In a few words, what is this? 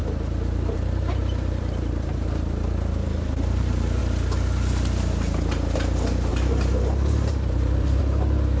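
vehicle engine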